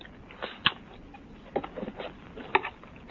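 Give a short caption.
A man eating hungrily with a spoon from a plate.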